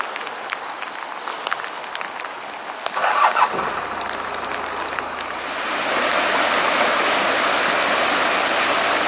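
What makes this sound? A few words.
stream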